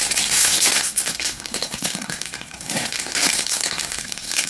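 Plastic ice cream cone wrappers crinkling and being torn open, with dense crackling that is loudest in the first second.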